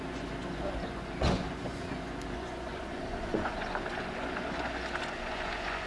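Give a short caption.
Renault Master fire-service ambulance: its rear doors thump shut several times over the idling diesel engine.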